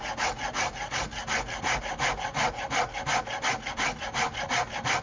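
Coarse curved-tooth file rasping across a fire-charred walnut rifle stock in quick, even strokes, about six a second, cutting down through the burnt, punky layer toward sound hard walnut.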